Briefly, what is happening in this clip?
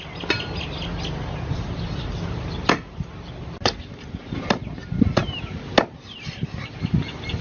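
Knife blade chopping and cutting through a raw pig's leg on a wooden chopping board.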